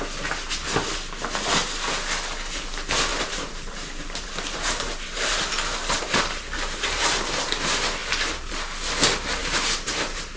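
Nylon carry bag and folded camping-chair fabric rustling and being handled as the chair is packed into the bag, with small irregular scuffs and clicks throughout and a louder bout of handling near the end.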